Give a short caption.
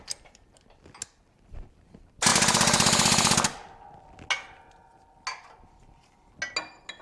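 Pneumatic air hammer driving a wheel bearing into a Suzuki TC125 motorcycle hub. It hammers in three bursts of rapid blows.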